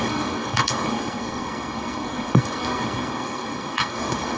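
A few isolated sharp clicks of a computer mouse, a second or more apart, one of them a quick double click, over quiet room noise.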